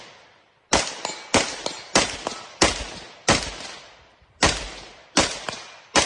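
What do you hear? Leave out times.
Rifle gunfire.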